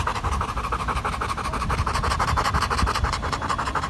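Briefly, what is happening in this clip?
A Cane Corso panting quickly and steadily, right at the microphone.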